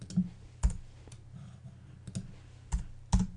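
Computer keyboard typing: about ten keystroke clicks, spaced irregularly and bunched near the end, over a steady low hum.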